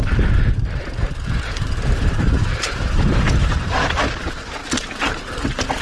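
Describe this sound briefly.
A bike ridden fast down a rough dirt enduro trail: wind rumbling on the on-board microphone, with frequent knocks and rattles as the bike hits bumps, rocks and roots.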